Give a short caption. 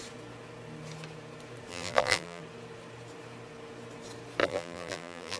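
Light clicks and knocks of a steel ruler and pen being handled and set down on acacia boards, and the boards being shifted on the bench.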